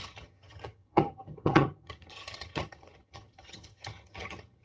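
Clear plastic packaging tray crackling and crinkling as a model railway coach is handled inside it, a run of short irregular crackles with two louder ones a little over a second in.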